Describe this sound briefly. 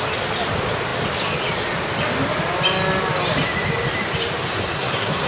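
Insects buzzing steadily, with scattered short high chirps over the buzz.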